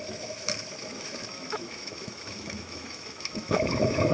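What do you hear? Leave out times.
Scuba diver's exhaled bubbles from the regulator, heard underwater.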